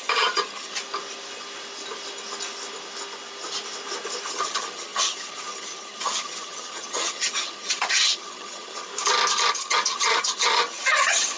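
Metal shaper's drive turned over by hand at the pulley: irregular metallic clicks, knocks and rubbing from the belt, pulley and mechanism, turning into a fast, even clicking near the end.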